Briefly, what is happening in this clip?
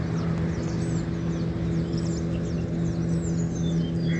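Many birds calling, with short high chirps and repeated calls throughout. A steady low hum runs underneath.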